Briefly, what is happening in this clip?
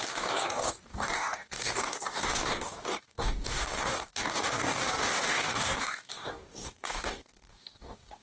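Packaging crinkling and rustling in irregular stretches as potted plants are unwrapped and lifted out of a shipping box.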